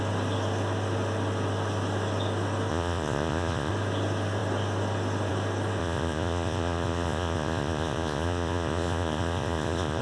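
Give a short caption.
Steady low electrical hum over a faint hiss.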